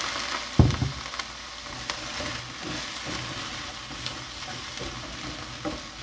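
Roast pork with shallot and ginger sizzling in a hot wok just after a splash of cooking wine, the sizzle slowly dying down. A metal spatula stirs and turns the pieces, with a thump about half a second in and a few light clicks against the pan.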